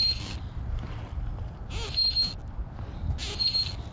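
Fly line drawn by hand through the rod guides in three short pulls, each a brief zipping hiss with a thin whistle in it, spaced a second and a half to two seconds apart. Wind rumbles on the microphone underneath.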